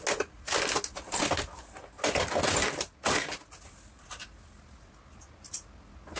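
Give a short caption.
Plastic parts of a Daikin wall-mounted air-conditioner indoor unit being handled and fitted back together: irregular clicks, knocks and scraping, with a few sharper knocks spread through and short quiet gaps.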